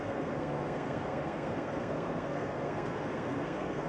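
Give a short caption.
A WDM-3A diesel locomotive's ALCO engine rumbling steadily as the locomotive moves slowly in to couple.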